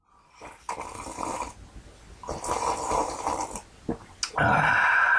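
A person making three rough, breathy vocal noises, each about a second long, the last one the longest and loudest.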